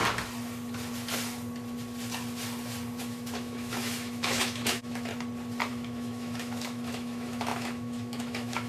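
Scattered rustles and crackles of perlite and potting mix being poured from plastic bags into a plastic planter trough, over a steady hum.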